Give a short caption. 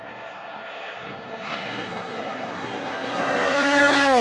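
2014 Citroën C-Elysée WTCC race car's 1.6-litre turbocharged inline-four running hard on track.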